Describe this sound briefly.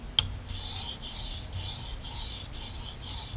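Condor Nessmuk knife blade stroked back and forth across a whetstone to sharpen its convex edge: a steady rhythm of short, high scraping strokes.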